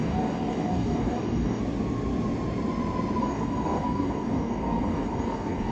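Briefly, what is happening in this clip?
Electric commuter train pulling into the station over a steady low rumble.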